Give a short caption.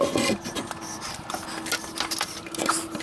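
Irregular knocks, clicks and scrapes of a wooden board being handled and pushed into place against a wall, over a faint steady hum.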